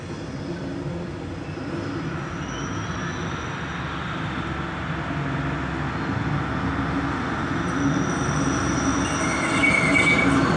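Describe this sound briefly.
ÖBB class 2062 diesel shunting locomotive running past with a coach.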